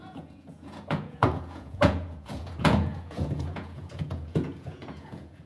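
A handful of sharp knocks and clicks, loudest about one and a half to three seconds in, as a gloved hand works a front-loading washing machine's rubber door seal and reaches into the drum.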